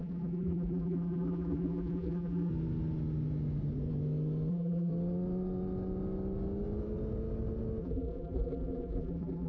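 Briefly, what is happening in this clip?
Car engine heard from onboard while lapping a race circuit, its pitch rising and falling as it accelerates and eases off.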